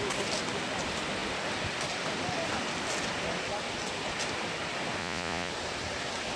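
Steady rushing of a tall waterfall pouring down a cliff face onto rock.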